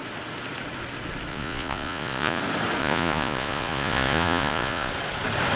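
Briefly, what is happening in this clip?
Toyota Tacoma pickup driving slowly along a dirt trail: engine running and tyres rolling over dirt, growing louder as it comes closer.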